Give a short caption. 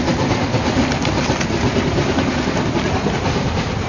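Narrow-gauge steam train of coaches rolling away over the track, its wheels clicking and clattering over the rail joints. The sound is loudest early and slowly fades as the train draws off.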